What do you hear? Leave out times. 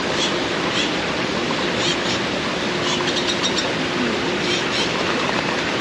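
Steady rush of flowing water from a landscaped waterfall and stream.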